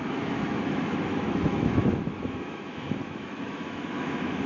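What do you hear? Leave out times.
Dredging barge's diesel engine running under way, a steady drone that grows slightly louder as the vessel passes close. Gusts of wind buffet the microphone half a dozen times.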